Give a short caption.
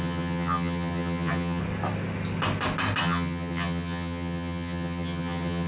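Steady low hum of a kitchen appliance running.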